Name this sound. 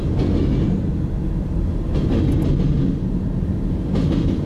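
freight train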